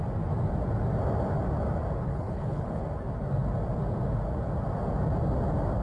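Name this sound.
roar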